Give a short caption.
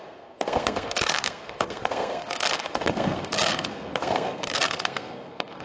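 Aerial fireworks firing in a continuous series.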